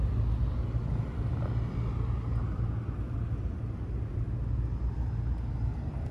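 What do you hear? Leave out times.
City street ambience: passing road traffic as a steady low rumble.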